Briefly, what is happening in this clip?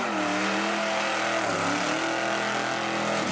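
Lifted Ford pickup mud truck on tractor tires, its engine revving hard under load as it launches into the mud pit.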